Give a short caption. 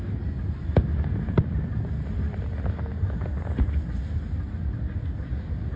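Aerial fireworks shells bursting.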